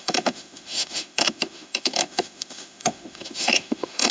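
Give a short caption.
Irregular light metallic clicks and clinks as a battery charger's pigtail ring terminals and the terminal hardware are handled at a car battery's posts.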